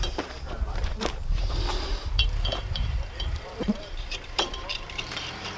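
Barbed wire being pulled by hand through the steel rollers of a barbed wire dispenser: scattered clicks, scrapes and light metallic clinks of wire on metal, over a low rumble.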